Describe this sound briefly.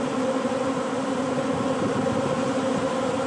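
A swarm of honeybees buzzing: a dense, steady hum of thousands of bees clustered together after leaving their hive.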